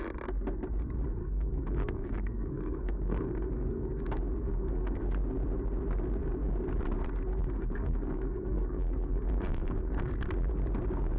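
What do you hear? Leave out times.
Wind and road rumble on a bicycle-mounted camera while riding, a loud steady low noise.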